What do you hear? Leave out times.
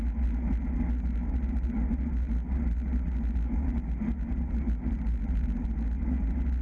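Wind rushing over the microphone of a bicycle-mounted camera at race speed, a loud steady low rumble mixed with tyre noise on the road.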